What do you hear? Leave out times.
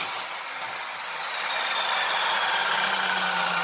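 Abrasive cut-off saw (Planet Power Hammer Series) running at full speed.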